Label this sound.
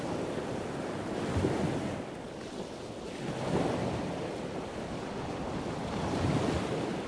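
ocean waves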